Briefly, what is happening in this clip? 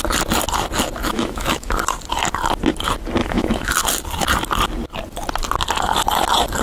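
Close-miked biting and chewing of Dickmann's chocolate-coated marshmallow treats. The thin chocolate shell and wafer base crackle and crunch with each bite, again and again.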